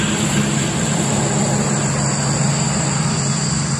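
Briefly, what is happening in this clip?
Crickets trilling steadily in a high, unbroken chorus over a low steady drone.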